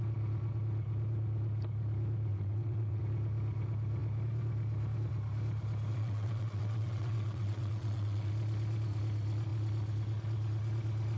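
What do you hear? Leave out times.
BMW K1200LT's inline-four engine idling steadily.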